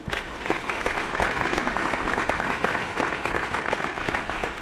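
Applause from a group, many hands clapping, setting in quickly and holding steady.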